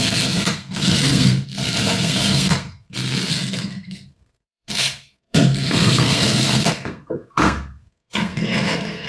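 Clockwork mechanism of a small wind-up toy train, sounding in a series of short spells of about a second each, with brief gaps between them where it cuts off sharply.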